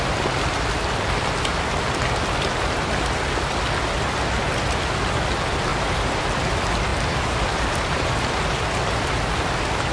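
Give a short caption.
Steady rain falling, with occasional single drops ticking out a little more sharply.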